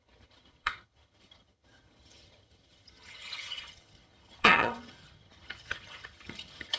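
Salt-water brine from salting the tender mangoes poured from a steel bowl onto spiced mangoes, with a loud knock near the middle and a metal spoon stirring and scraping through the wet pickle.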